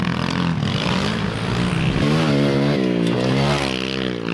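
Small single-cylinder four-stroke pit bike engines on a dirt track, the revs rising and falling over and over as the throttle is rolled on and off through the corners.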